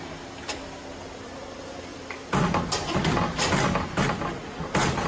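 Ice hockey game play in a rink: a steady hum, then, about two seconds in, a run of loud, irregular knocks and clatter from the play.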